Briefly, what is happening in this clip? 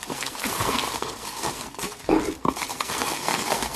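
Cardboard shipping box being handled and opened, with its paper packing crinkled and pulled aside.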